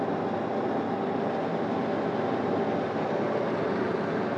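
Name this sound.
metal lathe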